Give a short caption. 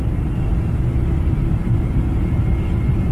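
Boeing 747-400's General Electric engines at takeoff thrust, heard from inside the cabin over the wing through the takeoff roll and liftoff.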